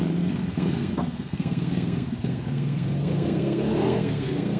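Bajaj RE three-wheeler's single-cylinder engine running with a steady pulsing beat, its pitch rising briefly about four seconds in.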